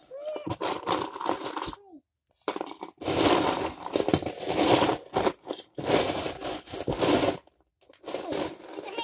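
Loose Lego bricks clattering as hands rummage through a plastic tub of pieces, in a few long rattling stretches, with short vocal sounds near the start.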